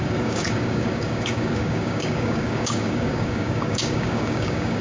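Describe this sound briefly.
Eating sounds from someone working through saucy chicken wings.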